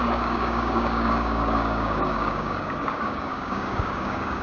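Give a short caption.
Speedboat engine running with water rushing past the hull.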